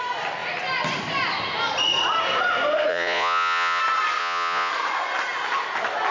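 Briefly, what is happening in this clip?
Indoor volleyball rally on a hardwood gym court: the ball is hit repeatedly, sneakers squeak in short high tones, and voices call out, all echoing in the large hall.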